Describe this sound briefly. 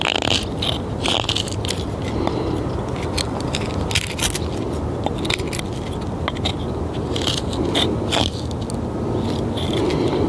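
Small handmade carbon-steel bushcraft knife shaving curls off a peeled wooden stick.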